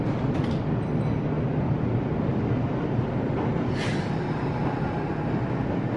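Kintetsu electric train standing at the platform, its onboard equipment giving a steady hum, with a short hiss about three and a half seconds in.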